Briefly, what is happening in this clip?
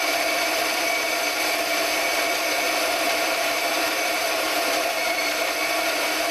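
Small benchtop metal lathe running steadily with a constant whine while a boring tool cuts into a brass fitting.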